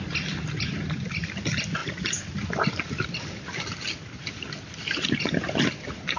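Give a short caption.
Sounder of wild boar rooting and wading in a muddy wallow.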